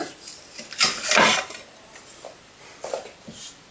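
A 3D printer's build plate being slid out of the print bed by hand: a few soft scrapes and light knocks, loudest about a second in.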